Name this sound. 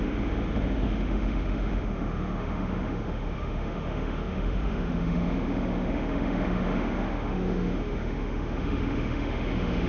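machinery engine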